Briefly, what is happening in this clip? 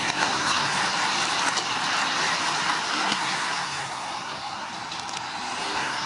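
A bunch of racing bicycles passes close by on tarmac: an even rush of tyre and wind noise.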